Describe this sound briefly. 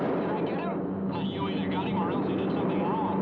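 B-17 Flying Fortress's radial engines droning steadily.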